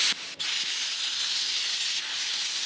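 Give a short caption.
Plasma cutter with an arc-gouging tip gouging a hard drive's aluminium casing: the arc gives a loud, steady hiss.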